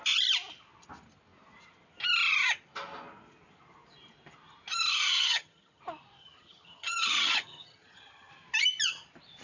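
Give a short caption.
Parakeets calling.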